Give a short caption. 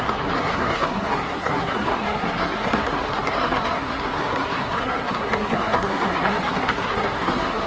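Steady rain mixed with the rumble of city traffic.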